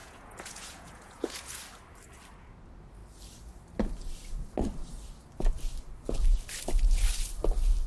Sound effects > Human sounds and actions
walking slow stereo heels
Walking slowly on heels in the forest in stereo
slow, forest, stereo, heels, walk, walking